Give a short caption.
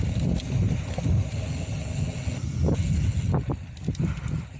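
Full-suspension mountain bike riding a dirt trail: a steady low rumble of tyres over the ground with a hiss over it, broken by scattered knocks and rattles from the bike.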